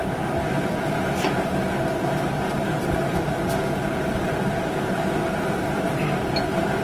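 Steady mechanical hum with a few faint, isolated clicks of metal parts being handled at the engine block.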